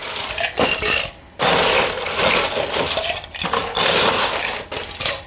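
Ice cubes being scooped and dropped into a stainless steel cocktail mixing tin, clattering and rattling in several bursts.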